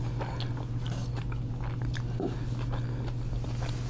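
A person chewing a mouthful of fast food close to the microphone: irregular wet smacks and mouth clicks, one stronger about halfway through, over a steady low hum.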